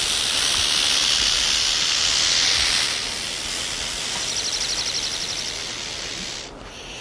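Bull snake hissing defensively: one long loud hiss for about three seconds, then two shorter rapid, rattle-like buzzes. It is the snake's act of mimicking a rattlesnake.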